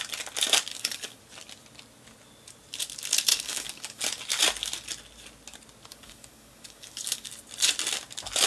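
Foil trading-card pack wrappers crinkling and tearing as packs are opened by hand, in three spells of rustling with quieter gaps between.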